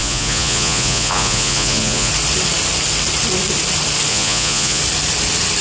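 Chicken fillets frying in butter in a cast-iron skillet, a steady sizzle.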